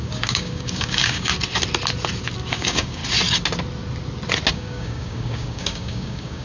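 Wax paper wrapper of a trading card pack crinkling as it is opened, with cards handled and shuffled, giving a string of small clicks and rustles and a sharp snap about four and a half seconds in. A low steady hum runs underneath.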